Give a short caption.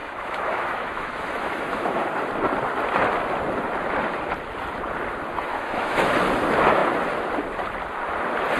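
Sea waves washing in over shore rocks: a steady rush of surf that swells several times as waves break and churn into foam.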